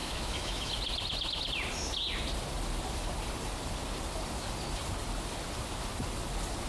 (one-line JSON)
{"title": "Central Park, Helsingfors, Finland - Stream in the midsummer morning", "date": "2020-06-19 08:40:00", "description": "Ambient field recording for Central Park Archives project 2020.\nRecorded with Zoom H4n.", "latitude": "60.23", "longitude": "24.91", "altitude": "27", "timezone": "Europe/Helsinki"}